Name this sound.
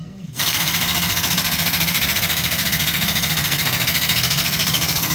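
hydraulic press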